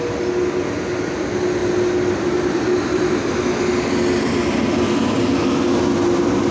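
Intercity train of passenger coaches rolling slowly past through the station: a steady rumble with a held hum, swelling slightly about halfway through.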